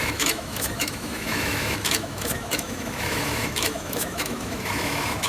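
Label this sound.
sewing machine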